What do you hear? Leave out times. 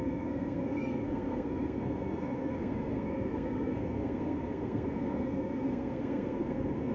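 Steady cabin noise of an Airbus A380 in cruise, the rush of engines and airflow heard at a window seat.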